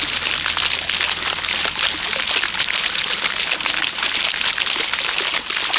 Sound effects > Natural elements and explosions
250710 20h27 Esperaza Place de la laïcité - Southern side - Close-up of bottom of fountain - MKE600
Subject : Recording the fountain from Place de la laicité in Esperaza. Here focusing on the bottom of the fountain where the water splats on the sothern side. Sennheiser MKE600 with stock windcover P48, no filter. Weather : Processing : Trimmed in Audacity.